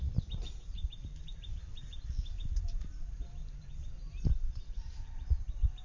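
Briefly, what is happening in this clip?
Outdoor sound by a pond: wind rumbling on the microphone, with scattered soft knocks and rustles as fish are picked out of a cast net by hand.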